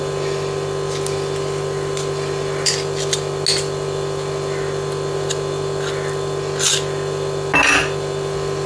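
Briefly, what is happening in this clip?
Metal spoon stirring and scraping a thick honey-and-coffee paste in a glass bowl, with clinks of the spoon against the glass.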